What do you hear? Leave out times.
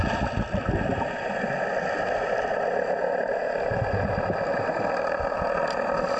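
A motorboat engine running steadily, with a rushing noise over it that rises and falls in waves.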